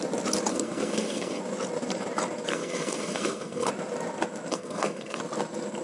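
Close-up chewing and mouth noises of a man eating chicken and rice with his hands, with a few short sharp clicks, the clearest about four and five seconds in.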